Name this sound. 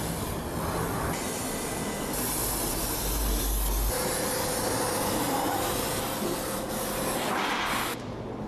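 spray can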